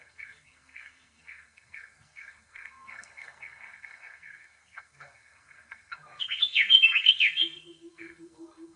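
Sedge warbler singing. A faint, fast run of chirps gives way about six and a half seconds in to a loud burst of rapid downward-sweeping notes. A low, even pulsing hum starts soon after and runs on beneath it.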